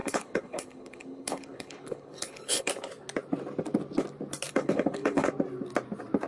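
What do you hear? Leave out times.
Aviation tin snips cutting a thin PVC plastic sheet along a curve: a quick, irregular series of sharp snips and clicks as the blades bite and close.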